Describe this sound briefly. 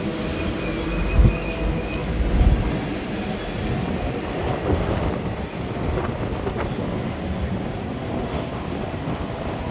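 Hop-on hop-off double-decker tour bus driving, its engine and road noise rumbling steadily as heard from the upper deck.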